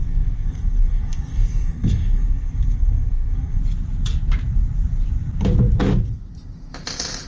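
Workbench handling noise: a low steady rumble with a few light clicks, then two louder knocks about five and a half seconds in as a tool is set down on the bench, and a brief rustle near the end.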